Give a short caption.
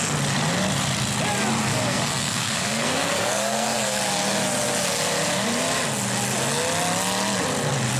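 Several 1980s demolition-derby cars' engines revving up and down over and over as they drive and ram on a dirt arena, loud and continuous.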